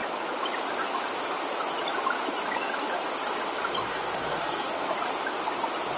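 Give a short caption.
Shallow river running over a rocky bed: a steady rush of flowing water.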